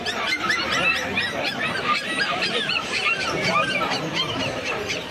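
Many caged birds chirping and squawking at once, a dense overlapping chatter of short high calls.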